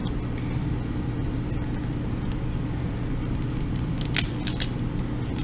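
Boiled snow crab legs being pulled and cracked apart by hand near the microphone, with a few short, sharp shell cracks and snaps about two-thirds of the way through. A steady low hum runs underneath.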